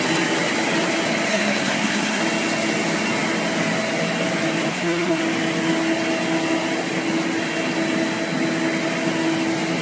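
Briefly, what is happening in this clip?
Polystyrene foam sheet extrusion line running: a steady, even machine drone with a few held tones over a constant hiss.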